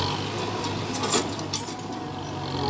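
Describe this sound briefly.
Farm tractor's diesel engine working as it drags a disc harrow through loose dirt, the engine note swelling and easing.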